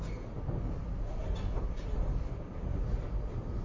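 SEPTA Regional Rail electric train in motion, heard from inside the passenger car: a steady low running rumble of wheels on the rails, with a few faint clicks.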